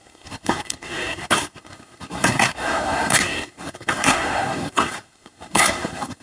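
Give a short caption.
Snow being cleared with a long-handled shovel.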